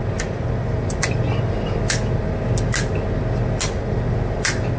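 Fingers snapping in a slow, steady rhythm, about seven sharp snaps a little under a second apart, over a faint low room hum.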